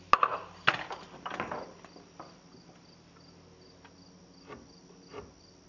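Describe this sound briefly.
Crickets chirping steadily in even pulses.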